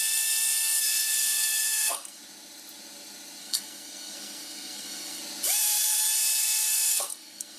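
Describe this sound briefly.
Power ratchet spinning out the Torx bolts that hold a Mercedes 722.6 transmission's valve body.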